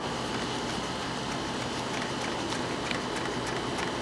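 Chef's knife chopping chervil on a plastic cutting board: light, irregular taps of the blade on the board, several a second. Under them runs a steady background hum and rush, the loudest sound.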